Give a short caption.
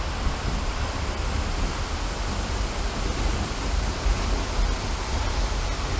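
Seljalandsfoss waterfall crashing into its plunge pool: a steady, loud rush of falling water with a deep rumble.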